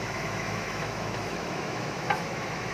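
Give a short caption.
JCB backhoe loader's diesel engine running steadily as the backhoe digs, with a few sharp clanks from the arm and bucket.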